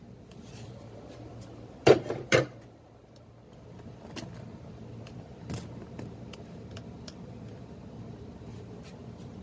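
Kitchen handling clatter as thick maja blanca is scooped with a wooden spoon into a plastic tub: scattered light clicks and scrapes, with two loud knocks about one and a half seconds in.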